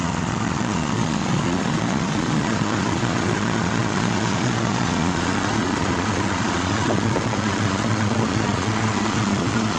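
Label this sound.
snowmobile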